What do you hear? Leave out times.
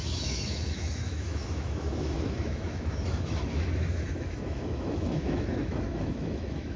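Freight train cars rolling past on the rails, a continuous rumbling clatter of wheels on track that swells and eases in loudness as the cars go by.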